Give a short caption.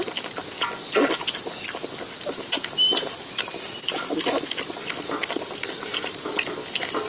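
Two small dogs lapping milk from a steel bowl: quick, irregular clicks of tongues in the milk.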